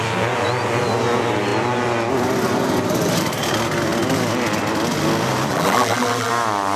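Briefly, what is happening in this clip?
Sidecar motocross outfits' engines racing. Several machines overlap, and their pitch keeps rising and falling as the throttles open and close.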